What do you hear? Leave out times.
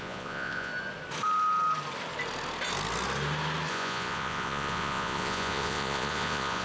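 Heavy equipment backup alarm beeping steadily.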